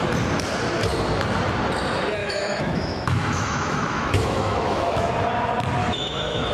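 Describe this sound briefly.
Basketballs bouncing on a hardwood gym court, with many sharp knocks through the stretch, over background chatter in the hall.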